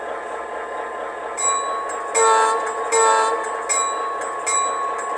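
Model diesel locomotive sound unit: a steady engine drone, the locomotive bell starting to ring about one and a half seconds in at a steady beat, and two short horn blasts, the signal for moving forward.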